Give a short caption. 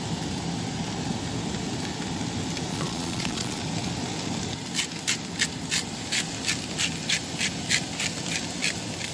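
Diced potatoes, peppers and onions frying in oil in two skillets on a Coleman propane camp stove. A steady sizzle.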